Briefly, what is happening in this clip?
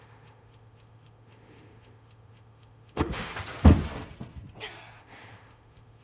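A clock ticking steadily in a quiet room over a low hum.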